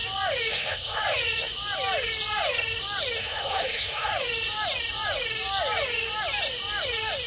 Gran Sabana, Venezuela - Toads and frogs during the night in Gran Sabana
During the night in the forest in Venezuela, frogs, toads and crickets singing...
Recorded close to Santa Elena de Uairen in Gran Sabana Venezuela.
Sound recorded by a MS setup Sennheiser Microphone MKH50+MKH30
Sound Devices 302 mixer + Sound Devices 744T recorder
MS is encoded in STEREO Left-Right
recorded in february 2011
Bolívar, Venezuela, 13 February 2011, 20:00